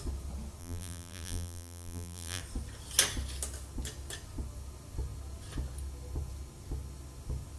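Stainless-steel kadai with oil heating on a burner: scattered small ticks and pops at irregular intervals, one louder pop about three seconds in, over a low steady hum.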